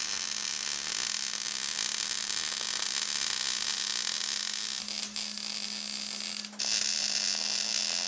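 MIG welding arc crackling steadily as a bead is run on the steel frame of a welding cart, with a steady low hum under it. It breaks off for a moment about six and a half seconds in, starts again louder, and stops suddenly.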